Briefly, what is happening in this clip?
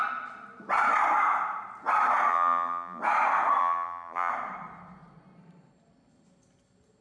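A dog barking, nine loud barks.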